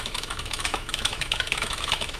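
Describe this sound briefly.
Typing on a computer keyboard: a quick, uneven run of many keystroke clicks as text is entered at a terminal prompt.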